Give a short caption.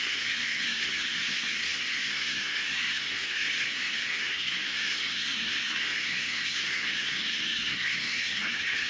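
Steady rush of wind and road noise from a motorcycle riding along at speed, even and unbroken throughout, with no distinct engine note standing out.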